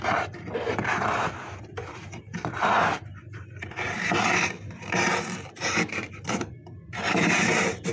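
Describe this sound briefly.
Thick, powdery freezer frost being scraped by hand with a small tool.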